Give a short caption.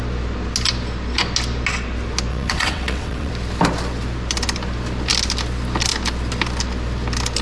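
Scattered, irregular small clicks and taps of a hand nut driver working throttle body bolts on a plastic intake manifold, tightened a little at a time by hand, over a steady low hum.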